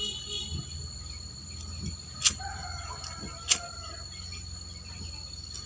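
A rooster crows once, about two and a half seconds in, over a steady high drone of insects. Two sharp clicks of a gas lighter come just before and just after the crow.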